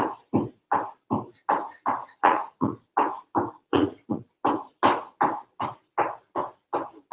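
Shoes thudding on timber floorboards while jogging on the spot: a steady beat of about two and a half footfalls a second.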